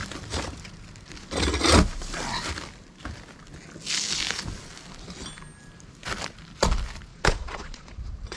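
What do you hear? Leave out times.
A long-handled shovel scraping and prying up an old gravel-surfaced flat roof, with the gravel crunching.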